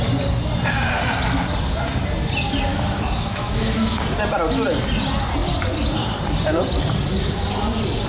Pernambuco, República Federativa do Brasil - paisagem Escola junto aPraça
h4n 120/120